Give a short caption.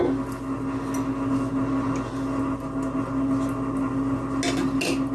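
Clinks and knocks of a glass sauce jar and its lid against a pot as thick Alfredo sauce is tipped out onto pasta.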